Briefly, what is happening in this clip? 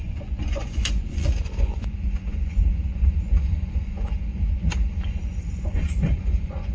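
Express passenger train running on the line: a steady low rumble from the moving coaches.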